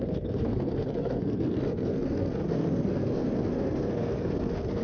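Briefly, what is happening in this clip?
Steady wind rushing over the microphone of a moving motorcycle, with the bike's engine and tyres running under it at road speed.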